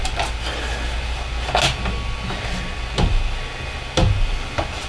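A handful of short clicks and crackles, the clearest a little under two seconds in, from backing paper being peeled off a 3D printer bed's adhesive build sheet while the sheet is rubbed down with a cloth. A faint low hum runs underneath.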